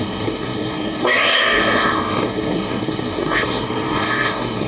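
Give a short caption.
Ragdoll cat meowing while held.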